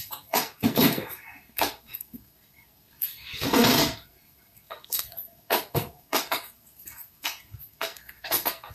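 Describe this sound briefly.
Scattered small clicks, taps and knocks of hands working the plastic parts and spring of an air compressor pressure switch, trying to snap them into their seats.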